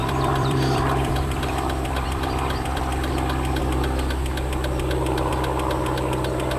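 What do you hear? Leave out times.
An engine idling steadily, with a low hum and a fast, even ticking over it.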